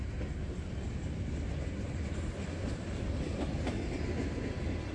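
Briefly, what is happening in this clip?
Freight train cars rolling past close by: a steady rumble of steel wheels on rail, with wheels clacking over the rail joints.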